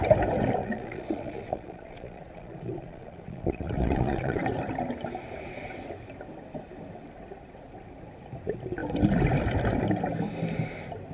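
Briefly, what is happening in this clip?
Scuba diver breathing through a regulator underwater.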